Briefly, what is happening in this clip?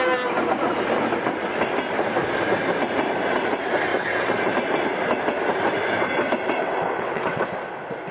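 ChME3 diesel shunting locomotive passing close with a short passenger train: its diesel engine running as it goes by.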